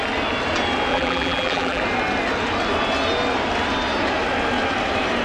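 Steady hubbub of a baseball stadium crowd, heard through a radio game broadcast, with faint scattered voices.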